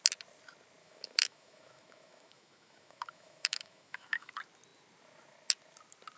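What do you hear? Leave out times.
Close-up handling of freshwater mussels and pearls.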